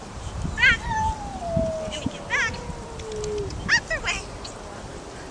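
Sheep bleating: several short, quavering calls, the loudest about half a second in, with a long, slowly falling whine running beneath them from about a second in to three and a half seconds in.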